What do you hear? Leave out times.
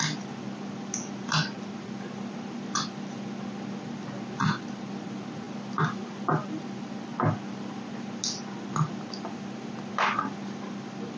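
A thin blade slicing through a moulded block of kinetic sand, a short crisp crunch with each cut, about a dozen cuts at uneven intervals over a faint steady hum.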